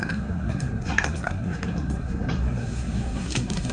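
Eight-week-old cockapoo puppy mouthing and chewing on a person's hand, with scattered small clicks of its teeth.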